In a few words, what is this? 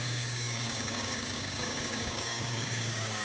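angle grinder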